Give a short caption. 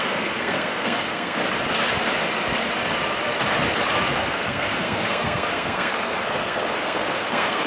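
EN57 electric multiple unit pulling away from the station, its wheels clicking over the rail joints in clusters. The rumble fades steadily as the train draws away.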